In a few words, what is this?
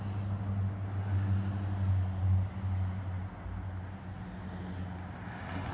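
engine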